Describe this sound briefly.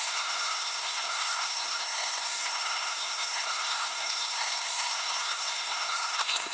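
Plastic mould parts and a screwdriver handled and knocked together as a silicone tyre is pried out of a 3D-printed mould, giving a few sharp clicks and taps.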